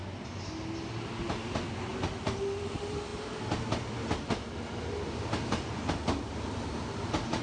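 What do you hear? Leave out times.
Tokyo Metro 05 series commuter train pulling away and accelerating.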